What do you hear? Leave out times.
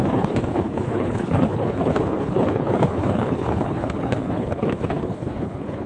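Loud, steady wind rush buffeting the microphone of a phone held up by a motorcycle rider on the move.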